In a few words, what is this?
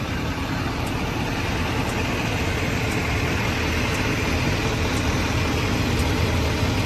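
vehicle engine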